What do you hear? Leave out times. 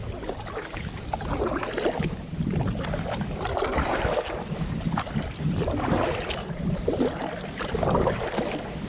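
Double-bladed kayak paddle dipping and splashing in repeated strokes, with water washing along the kayak's hull.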